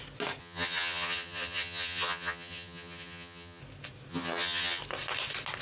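Small paper slips being folded and crumpled by hand, crinkling in irregular bursts, busiest near the start and again near the end with a quieter stretch in between.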